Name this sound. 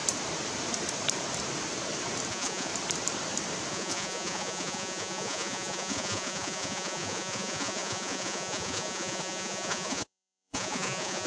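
stream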